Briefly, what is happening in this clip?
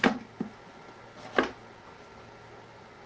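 Pneumatic brad nailer driving 1¼-inch galvanized brads into the bat house's wooden front panels.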